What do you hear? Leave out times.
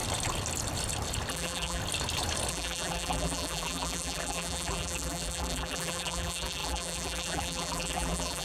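Light rain falling steadily into a shallow puddle: an even hiss of many small drops splashing.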